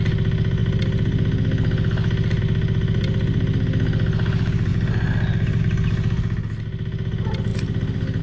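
An engine running steadily with a fast, even pulsing; it drops in level about six and a half seconds in.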